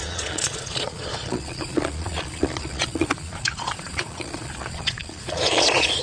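A person eating chicken feet close to the microphone: wet chewing and smacking with many small clicks, and a longer, louder sucking slurp near the end as he sucks meat off a foot.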